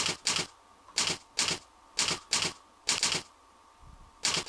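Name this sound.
computer keyboard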